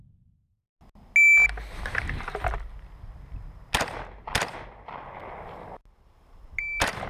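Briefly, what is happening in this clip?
A low rumble fades out. After a short silence a shot-timer beep sounds.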